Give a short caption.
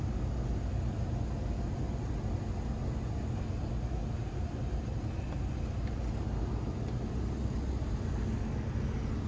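Cessna 172S's four-cylinder Lycoming engine and propeller running steadily at low power on the landing approach, heard inside the cockpit.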